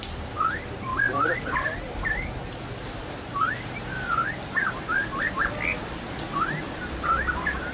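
White-rumped shama (murai batu) singing: runs of short, quick rising whistle notes with brief pauses between them.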